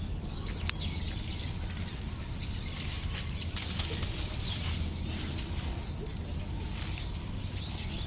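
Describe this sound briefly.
Dry fallen leaves rustling and crackling as a cat rolls and paws in them.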